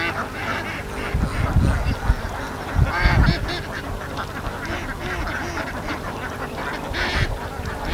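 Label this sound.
duck flock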